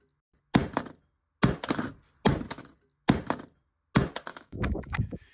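Heavy blows on a hard drive lying on a wooden table, about seven sharp thunks roughly one a second, each with a short ring, the fifth and sixth coming as a quick cluster of knocks. The drive is being smashed at its centre hub so that its data can no longer be read.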